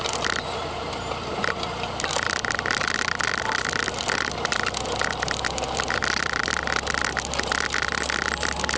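Motorcycle engine running steadily as the bike rolls slowly, with a fast clicking rattle close to the microphone.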